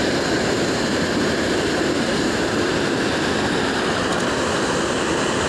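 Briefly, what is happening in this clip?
Water rushing steadily over a low-head dam spillway into the river below.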